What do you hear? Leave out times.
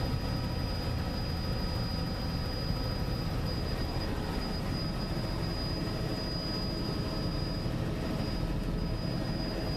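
Helicopter cabin noise in flight: the engine and rotor drone loud and steady, with a constant high-pitched whine over it.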